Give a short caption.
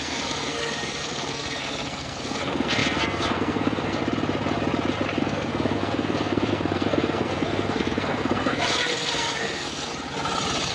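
Homemade engine-driven circular sawmill running and ripping a teak log: a steady engine drone under the blade's sawing noise, which swells in several stretches as the log is pushed through the blade.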